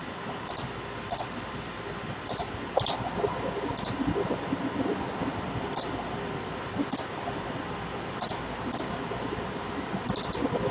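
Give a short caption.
Computer mouse clicking: a dozen or so short, sharp clicks at uneven intervals, some in quick pairs like double-clicks, with near silence between them.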